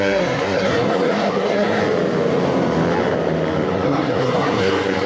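Several Honda NSR50-type two-stroke racing minibikes running at high revs together, their engines buzzing at overlapping, shifting pitches as they race through the corners.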